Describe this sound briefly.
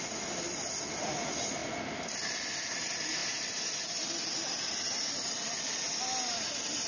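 CNC gantry cutting torch cutting steel plate.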